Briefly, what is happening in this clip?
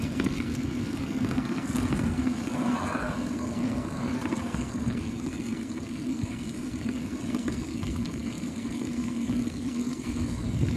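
Steady wind and tyre noise from a bicycle rolling along an asphalt road, with a continuous low hum.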